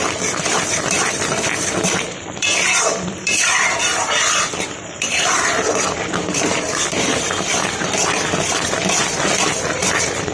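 A metal spatula scrapes and clinks irregularly around a large metal wok, stirring thick, bubbling jaggery syrup as it cooks down.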